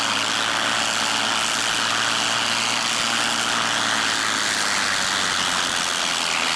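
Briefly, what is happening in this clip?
P-51D Mustang's Packard Merlin V12 engine idling on the ground, a steady propeller-driven drone whose pitch slowly wavers.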